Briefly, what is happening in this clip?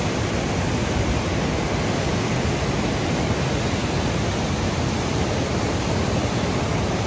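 Class 6 whitewater rapids of the Niagara River rushing over and around boulders: a loud, steady, unbroken rush of churning water.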